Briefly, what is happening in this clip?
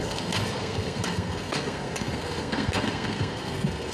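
Badminton rally.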